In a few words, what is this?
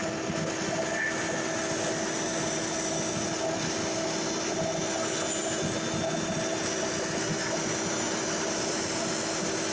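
band saw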